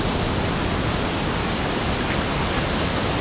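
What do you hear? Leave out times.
Steady rushing noise of falling water: a small waterfall pouring over a rock ledge onto beach cobbles, blended with the nearby surf.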